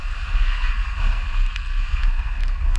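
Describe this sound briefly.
Wind buffeting a microphone mounted on the outside of a moving car, a heavy rumble with road and tyre hiss.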